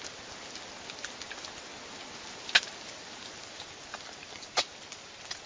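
Whole boiled eggs frying in hot oil in a wok: a steady sizzle with scattered spattering pops, two of them louder, about two and a half and four and a half seconds in.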